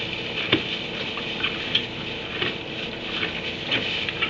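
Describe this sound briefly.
Irregular small clicks and rustling in a barn stall's straw bedding, over a faint steady electrical hum.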